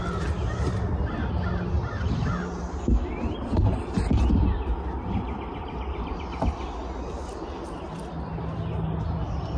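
Handling knocks as the phone is set down: two sharp thumps about three and three and a half seconds in, followed by a few smaller bumps and a click. Birds call in the background throughout.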